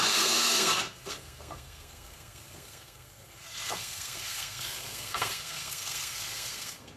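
Countertop blender run in two pulses, a split-second one and then one of about a second, grinding a chili and shallot spice paste. After that, quieter stir-frying in a pan, with a few sharp spatula clicks.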